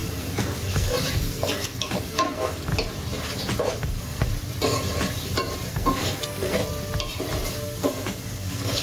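Wooden spatula stirring and scraping onions and spice pastes frying in oil in a nonstick pan, over a steady sizzle, with irregular scraping strokes throughout.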